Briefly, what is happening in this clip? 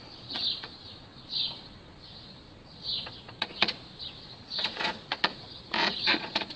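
Small birds chirping on and off.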